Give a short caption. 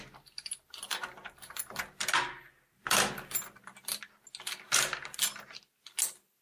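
A key rattling and turning in the lock of a light door: metallic jingling and clicking.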